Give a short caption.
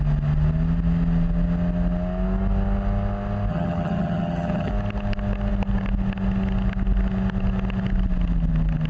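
Yamaha T-Max XP500 scooter's 500 cc parallel-twin engine running under way.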